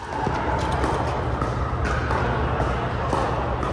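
Pickleball play: irregular sharp pops of paddles striking a hard plastic ball and the ball bouncing on the court, several to a second.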